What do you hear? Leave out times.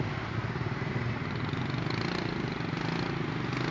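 Steady road noise from a motorcycle riding through congested street traffic: its engine running.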